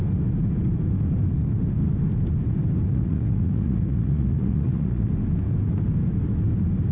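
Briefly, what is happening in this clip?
Steady low rumble inside the cabin of a Boeing 787 Dreamliner: engine and airflow noise that stays even throughout.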